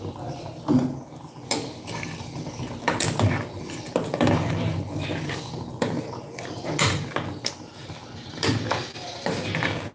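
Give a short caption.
A metal ladle knocking and scraping against a stainless steel cooking pot as papaya pieces are stirred in broth.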